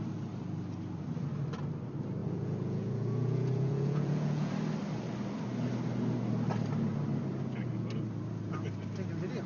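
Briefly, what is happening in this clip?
Subaru WRX's turbocharged flat-four engine heard from inside the cabin while driving.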